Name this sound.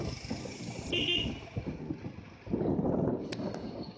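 motorcycle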